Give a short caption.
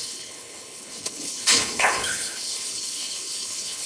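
African grey parrot on its cage.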